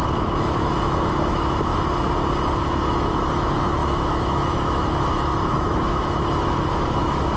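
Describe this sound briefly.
CFMoto CForce 600 ATV's single-cylinder engine running steadily as the quad is ridden along at moderate speed, its pitch shifting a few times with the throttle.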